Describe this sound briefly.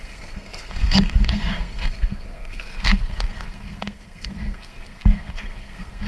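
Sea water sloshing and slapping against a GoPro camera housing as it bobs at the waterline.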